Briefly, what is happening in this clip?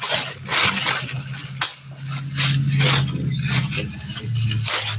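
Thin plastic bag crinkling and rustling as it is handled, with many small crackles.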